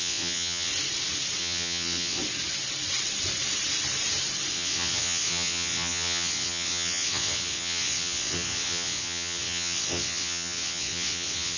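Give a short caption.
Sliced zucchini, carrots, peppers and garlic sizzling steadily in a hot frying pan while being stirred with a wooden spatula, with scattered light taps and scrapes of the spatula against the pan. The garlic is being tossed with the sautéed vegetables until it gives off its aroma.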